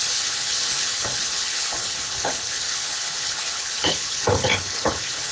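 Diced onion sizzling in oil in a stainless steel sauté pan while being stirred with a wooden spoon. A few light knocks of the spoon against the pan, with a louder cluster of knocks about four seconds in.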